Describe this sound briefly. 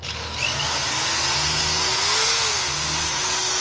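Ralli Wolf RW-SD10 electric drill-driver's motor run in trigger bursts, its whine rising and falling with speed and stopping briefly several times. The drill is being test-run after repair.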